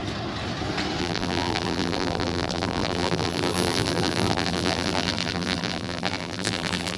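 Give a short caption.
Passenger train pulled by an HBU-20 diesel locomotive arriving past the listener.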